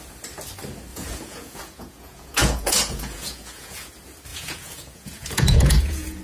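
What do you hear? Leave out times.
A few dull thumps and knocks with a low rumble.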